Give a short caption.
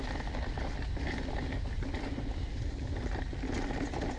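Mountain bike descending a dirt and leaf-covered trail: wind buffeting the microphone and the tyres rolling over the ground.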